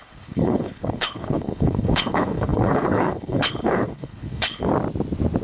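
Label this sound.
gunshot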